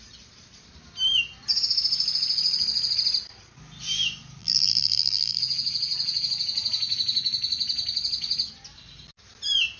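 Caged cucak jenggot (grey-cheeked bulbul) singing three long, very fast high trills, the middle one about four seconds long, each opened by a short chirp. The trill is the cililin-style 'tembakan' fill the bird has learned by mimicry.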